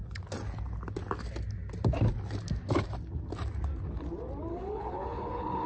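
Footsteps crunching on gravel, with one loud thump about one and a half seconds in. Then the Tesla Model X's powered door opens with an electric motor whine that rises and falls back in pitch over about two seconds.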